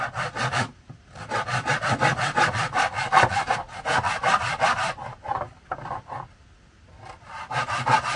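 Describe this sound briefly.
Hand saw cutting wood with quick, even back-and-forth strokes, in several bouts separated by short pauses.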